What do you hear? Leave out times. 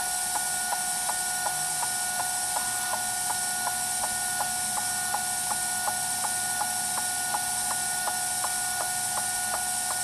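Ortur Laser Master 3 laser engraver running an engraving job: the stepper motors of the gantry and the laser module's fan give a steady whine with a regular ticking as the head moves back and forth.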